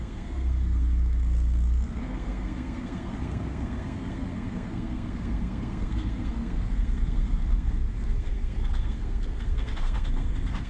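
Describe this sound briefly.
Interior sound of a Solaris Urbino 12 city bus: its engine and drivetrain running, the pitch rising and falling again and again as it pulls away and changes gear, over road rumble.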